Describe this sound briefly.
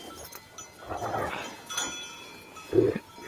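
Flock of sheep: scattered bleats over the light, steady ringing of sheep bells.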